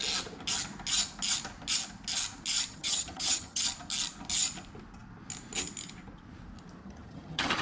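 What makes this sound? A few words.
ratchet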